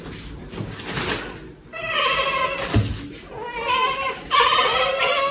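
Several cats chattering and chirping together in quick, broken, overlapping calls. The calls start about two seconds in after a quieter opening and grow louder near the end. This is the excited chatter cats make when fixed on prey they cannot reach.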